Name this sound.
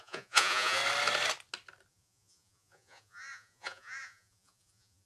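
drill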